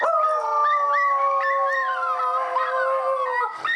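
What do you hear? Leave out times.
Schnauzer howling: long drawn-out howls that slide down in pitch.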